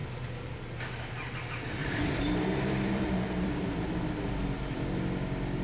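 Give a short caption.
Car engine running at a low idle.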